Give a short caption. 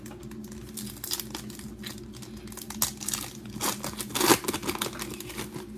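A trading-card pack wrapper being torn open and crinkled by hand.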